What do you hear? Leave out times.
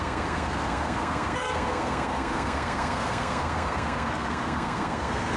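Steady road traffic with cars passing close by one after another, each swelling and fading.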